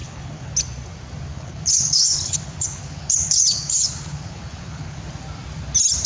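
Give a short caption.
Infant long-tailed macaque giving shrill distress squeals in four short bouts.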